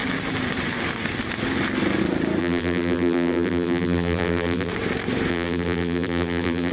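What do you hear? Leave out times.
Stick-welding arc of a 7018 electrode, running steadily and unbroken while a bead is laid on a vertical (3G) test plate.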